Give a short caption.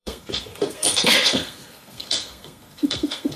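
A husky with a clear plastic container stuck over its head moves about on a hardwood floor, making scattered knocks and scuffs.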